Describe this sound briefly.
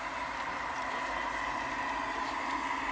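Piko G-scale model BR 106 diesel shunting locomotive running, its onboard sound module playing a steady diesel engine drone.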